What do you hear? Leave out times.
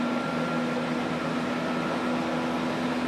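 Running sound inside a JR Kyushu 817 series 3000 subseries electric train, in motor car MoHa 817-3002 with its Hitachi IGBT inverter drive: a steady hum made of several held tones that shift slightly in pitch, over wheel and track noise.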